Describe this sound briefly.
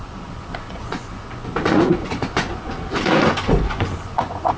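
Scattered clicks and knocks of a laptop and its cables being handled.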